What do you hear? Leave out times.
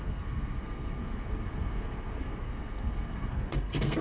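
Car engine idling with a steady low rumble, heard from inside the cabin.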